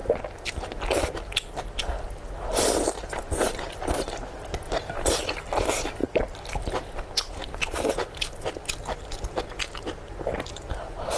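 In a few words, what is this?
eating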